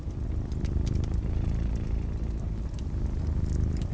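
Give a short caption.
A cat purring steadily in a deep, continuous rumble, with a wood fire crackling alongside in scattered small pops.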